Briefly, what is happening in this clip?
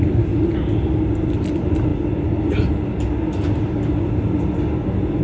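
Steady low rumble of a passenger train running at speed, heard from inside the coach, with a constant hum and occasional faint clicks.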